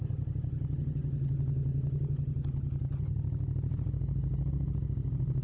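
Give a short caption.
Yamaha MT-07's parallel-twin engine running steadily as the bike rolls slowly.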